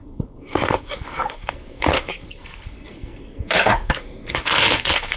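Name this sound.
cardboard tube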